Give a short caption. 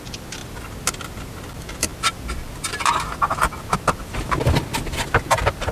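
Clicks, knocks and rattles of thin sheet-metal and plastic parts of a Samsung Syncmaster 225BW LCD monitor being handled and fitted together during reassembly, with a few dense runs of clatter.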